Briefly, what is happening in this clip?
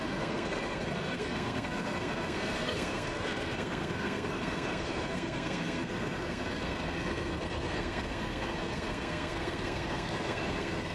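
Freight cars of a CSX manifest train (boxcars, flatcars, gondolas, tank cars and covered hoppers) rolling past, with steady, unbroken wheel-on-rail noise.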